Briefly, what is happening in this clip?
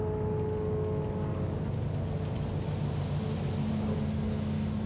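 Hitachi amphibious excavator running steadily under working load as the boom and bucket move, with whining tones that come and go as the arm works and a few sharp knocks, about three in all.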